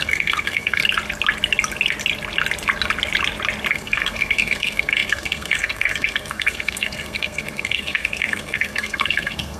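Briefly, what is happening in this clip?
Aquarium air bubbler.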